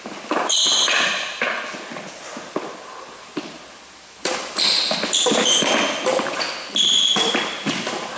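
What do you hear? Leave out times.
Badminton rally: rackets striking the shuttlecock, with footfalls thudding and shoes squeaking briefly on the wooden court floor.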